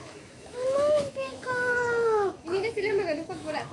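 Peacock (Indian peafowl) calling: one long wailing call about a second in, lasting about a second and a half and dropping slightly at the end.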